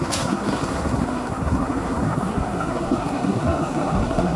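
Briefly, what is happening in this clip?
Shallow water splashing and trickling as a plastic basket of small fish is dipped and rinsed at the water's edge, a steady watery wash with a few faint clicks.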